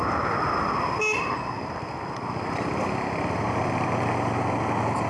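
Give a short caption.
Bajaj Avenger single-cylinder motorcycle engine running at low road speed, heard from the handlebar with wind and road noise.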